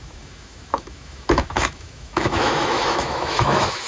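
Cardboard toy box with a clear plastic window handled on a tabletop: two light knocks a little over half a second in, then a soft rubbing scrape for about two seconds as the box is tilted and turned, ending in a few faint ticks.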